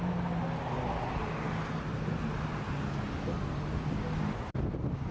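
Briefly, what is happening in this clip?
City street traffic: vehicle engines running with steady hum and road noise. The sound changes abruptly several times where separate clips are joined.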